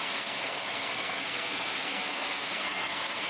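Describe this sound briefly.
Band sawmill blade ripping lengthwise through an old teak beam: a steady, even, high-pitched hiss of cutting, unbroken throughout.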